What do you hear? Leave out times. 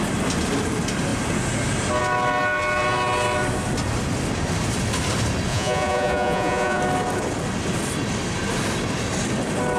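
Freight cars of a passing train rolling by close, with a steady rumble and wheel clatter over the rail joints. The locomotive's horn, further up the line, sounds a chord in separate blasts.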